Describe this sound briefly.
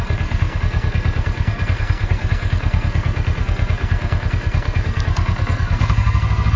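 Motorcycle engine running.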